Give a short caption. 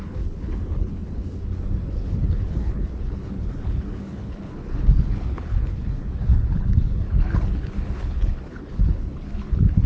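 Wind buffeting the microphone, a low rumble that rises and falls in gusts, with a few brief faint clicks.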